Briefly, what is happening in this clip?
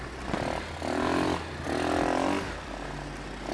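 ATV (quad bike) engine running as the quad is ridden along a muddy trail, a steady low rumble.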